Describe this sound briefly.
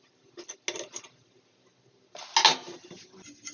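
Sharp metallic clicks and knocks as a square steel tube and its fastener parts are handled against a wooden block.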